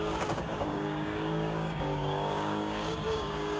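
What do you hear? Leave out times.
Spinning car's engine held at high revs, the pitch stepping up and down as the throttle is worked, over the noise of the rear tyres spinning and squealing on the tarmac.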